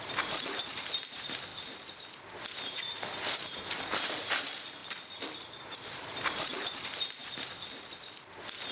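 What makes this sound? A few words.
chains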